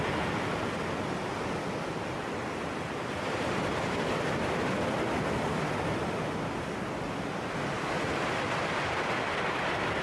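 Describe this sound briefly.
Sea waves washing in.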